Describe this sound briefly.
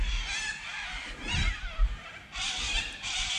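Birds calling and chattering in a busy chorus of short, overlapping chirps and trills, with a few low thumps of handling or wind on the microphone.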